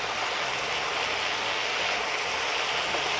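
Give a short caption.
Sliced mushrooms sizzling in a hot wok: a steady frying hiss.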